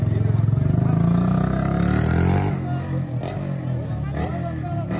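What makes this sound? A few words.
vehicle engine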